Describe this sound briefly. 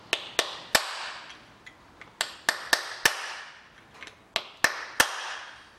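Hammer striking a pin punch to drive the pins out of the shift forks of a Chevrolet Lanos five-speed manual gearbox: sharp metallic taps in quick groups of three to five, with short pauses between groups, each group ringing briefly.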